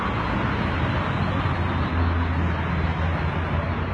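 Steady road-traffic noise: a constant rumble and hiss, with a low hum that grows stronger about halfway through.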